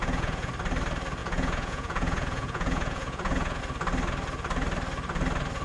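Farm tractor engine idling steadily, with a fine even pulse to its running.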